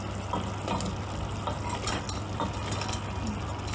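Fried chicken pieces tipped from a bowl into a hot steel pot of sautéed peppers and onions. There is a soft, steady sizzle, with a few light knocks and clicks as the pieces land and shift.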